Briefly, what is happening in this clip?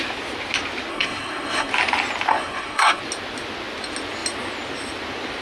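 Scattered small clicks, taps and knocks of plastic and metal parts being handled while assembling a CYMA CM.041K airsoft submachine gun: small screws and a key worked at its front end, parts set down. A few of the clicks are sharp and louder than the rest.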